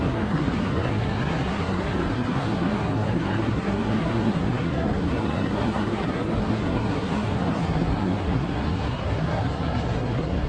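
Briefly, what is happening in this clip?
Steady, loud wind rush and road noise from a Porsche 944S driven at speed on a race track, picked up by a camera mounted on its hood.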